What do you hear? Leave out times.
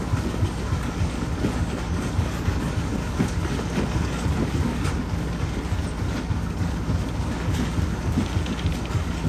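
Stone jaw crusher working, its jaws cracking and grinding rock with a steady, rapid clatter of breaking stone and falling fragments.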